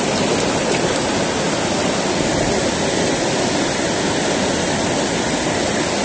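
A shallow rocky stream rushing over stones: a steady, even rush of water.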